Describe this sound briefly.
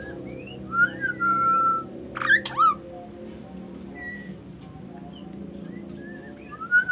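A caged chestnut-capped laughingthrush (kaso-kaso) singing.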